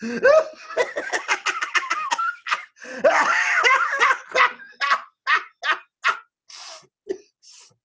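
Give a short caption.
A man laughing heartily.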